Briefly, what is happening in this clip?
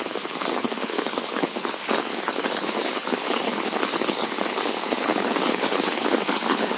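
Rain on an umbrella overhead.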